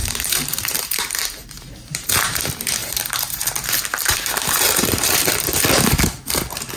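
A trading-card pack's plastic wrapper being torn open and crinkled. The crinkling swells from about two seconds in and stays loudest until near the end.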